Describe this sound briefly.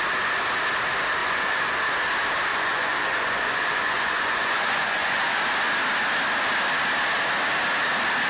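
Steady drone of a B-25 Mitchell's two Wright R-2600 radial engines in cruise flight, with rushing slipstream, heard from inside the plexiglass nose compartment.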